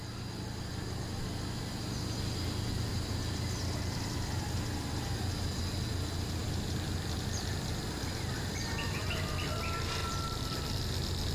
Soundscapes > Other
Chorus of Cicadas and loud motorboat. I recorded this file at about 5:25AM, from the terrace of a house located at Santa Monica Heights, which is a costal residential area near Calapan city (oriental Mindoro, Philippines). However, this dawn recording has been quite unusual. Even if there was some down chorus from local birds, please pay attention to the strange atmosphere created by the cicadas starting to sing while the noise of a very loud motorboat (fast ferry) increases gradually ! At #2:51, the bell of the nearby church started ringing, adding even more flavour to this recording. Recorded in August 2025 with a Zoom H6essential (built-in XY microphones). Fade in/out applied in Audacity.